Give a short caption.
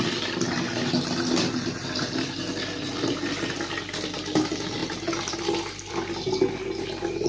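Water poured from a filter pitcher into a plastic SodaStream carbonating bottle.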